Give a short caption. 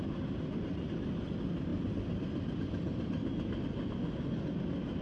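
Freight train passing at speed.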